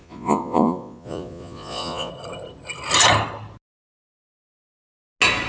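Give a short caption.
Loose iron and brass parts of an antique padlock being handled and fitted together: scattered clinks and scrapes of metal on metal.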